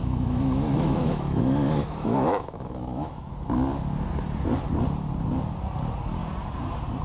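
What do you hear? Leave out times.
Off-road racing motorcycles riding past one after another, their engines revving up and down.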